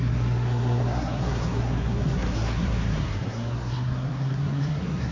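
A steady low engine drone, its deepest part dropping away a little past halfway, with faint scattered chirps of small birds.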